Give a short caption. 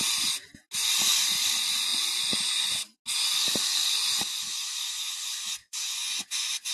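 Compressed-air paint spray gun hissing as it sprays paint, in long bursts broken by a dozen or so short pauses as the trigger is released and pulled again.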